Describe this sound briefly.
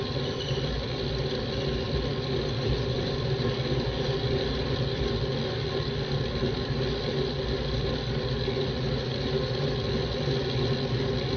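Steady wind and road rumble picked up by a bicycle-mounted camera while the bike is ridden uphill, with a couple of brief low thumps from bumps in the road.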